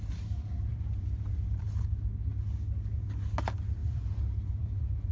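Steady low background rumble, with one short sharp tap about three and a half seconds in as a hand knocks against cardboard boxes of granola bars on a store shelf.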